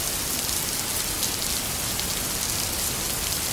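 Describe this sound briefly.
Steady rain falling: an even hiss with a faint patter of drops, unchanging throughout.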